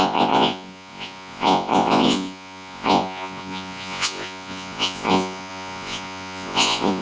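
Light clicks and taps of small hard resin 3D prints being handled and set down on a rubber work mat, in irregular clusters of sharp knocks, a few with a short ring.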